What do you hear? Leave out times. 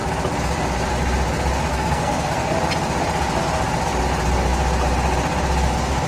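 Diesel engine idling steadily, a constant low rumble with a faint steady whine above it.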